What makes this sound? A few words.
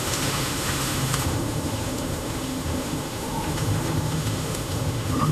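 frying pan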